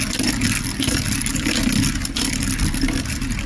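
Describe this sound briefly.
Plastic and metal clicks of a Beyblade being handled.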